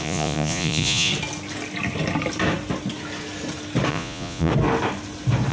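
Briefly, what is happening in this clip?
Kitchen tap running steadily into a stainless steel sink.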